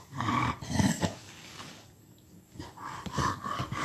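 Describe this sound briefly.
French Bulldog and Old English Bulldog panting and sniffing in uneven bursts as they play with kittens, with quieter pauses between.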